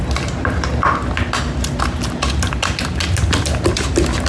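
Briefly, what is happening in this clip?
Wooden spoon beating thick cake batter in a glass bowl: a steady run of irregular clicks and taps as the spoon strikes and scrapes the glass.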